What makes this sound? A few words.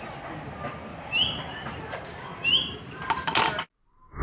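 slingshot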